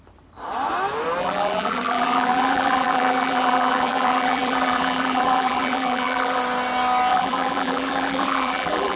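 Handheld vacuum cleaner switched on about half a second in, its motor whine rising as it spins up and then running steadily with a hiss of air.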